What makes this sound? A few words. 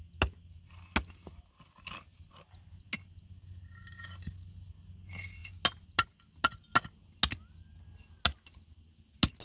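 hand tool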